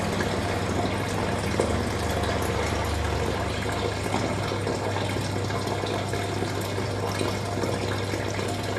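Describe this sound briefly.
Steady running-water noise over a low, steady pump hum, from aquarium water circulation.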